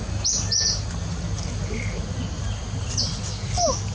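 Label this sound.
chirps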